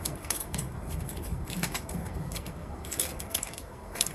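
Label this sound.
plastic parts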